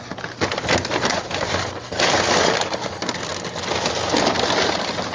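Rustling and crinkling with many small clicks, as of a crinkly bag or wrapping being handled, louder through the middle.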